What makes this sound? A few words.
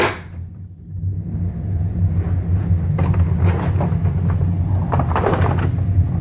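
vacuum cleaner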